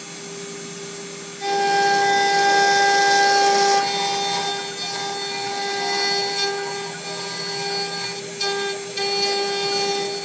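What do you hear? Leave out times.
CNC wood router spindle running with a steady whine while its bit carves a wooden blank held on the rotary axis.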